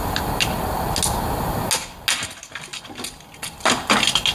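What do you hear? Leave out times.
A 3D-printed PETG gymnastic ring with 5% infill giving a few small clicks under a person's hanging weight.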